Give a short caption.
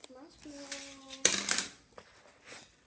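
Mini marshmallows poured from a plastic tub into a foil-lined pan.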